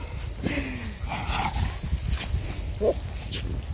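Small dogs playing and giving a few short yips, one right at the start and another about three seconds in, with a brief falling whine between them, over a low rumble.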